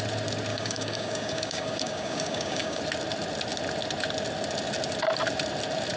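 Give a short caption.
Underwater ambience picked up by a submerged camera.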